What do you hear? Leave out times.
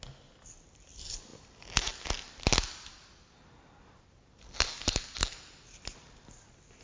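A hand-twisted salt grinder crunching over wet watercolour paper in two short bursts of sharp clicks.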